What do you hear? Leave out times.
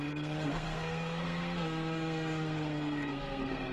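Sport motorcycle engine heard from onboard at track speed.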